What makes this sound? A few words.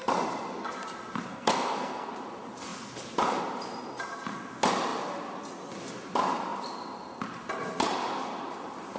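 tennis ball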